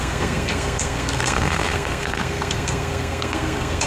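Soft detent clicks of a phoropter's sphere-power dial being turned step by step, a scattered handful of faint clicks as plus power is added to blur the eye.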